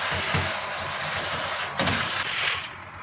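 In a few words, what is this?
scrubbing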